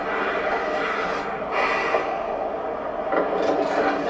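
Horror film trailer soundtrack played back: a steady noisy ambience with faint held tones underneath and no dialogue.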